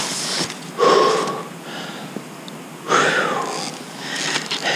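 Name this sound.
skier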